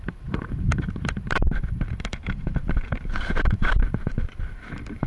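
Handling noise on a small onboard camera's own microphone as it is pushed and fitted into a tight rocket body: irregular knocks, bumps and scraping. The loudest thumps come about a second in and again around three and a half seconds in.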